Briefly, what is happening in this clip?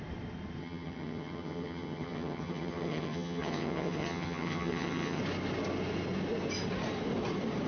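TransPennine Express Hitachi multiple unit running close past along the platform, with rumbling wheel and rail noise.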